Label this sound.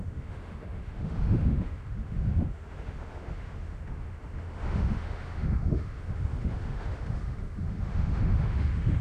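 wind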